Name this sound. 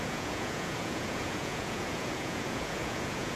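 waterfall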